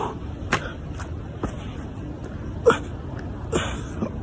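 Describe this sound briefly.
A man breathing hard through a burpee, with short forceful gasps and exhales as he drops into a plank, and a few sharp taps.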